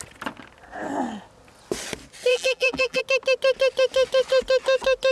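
A hen clucking rapidly, a long even run of short calls at about five a second that starts after a single knock about one and a half seconds in.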